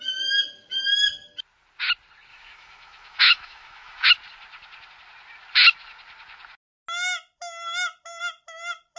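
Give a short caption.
A string of bird calls from different birds in turn. First comes a bald eagle's high, chirping calls in two runs of three. A buzzy stretch with four sharp clicks follows.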